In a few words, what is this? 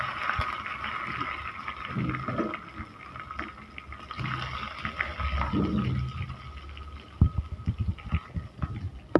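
frying oil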